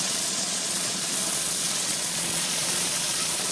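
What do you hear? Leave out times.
Pressure washer running steadily while a 14-inch B.E. Whirlaway surface cleaner is worked over concrete: a constant loud hiss of spinning water jets hitting the driveway over a steady motor hum.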